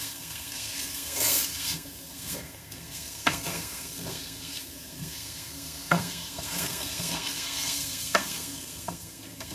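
Minced pork sizzling in a non-stick frying pan while a wooden spoon stirs and scrapes through it. Three sharp knocks of the spoon against the pan stand out.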